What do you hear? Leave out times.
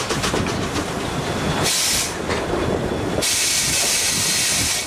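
Steam locomotive running, heard close to its cylinders: a rapid, even chuff of exhaust beats mixed with steam hissing.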